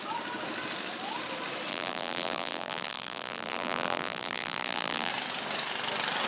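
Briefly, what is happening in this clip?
A crowd of mini bikes with small single-cylinder engines running and idling together, with people's voices over them, growing steadily louder.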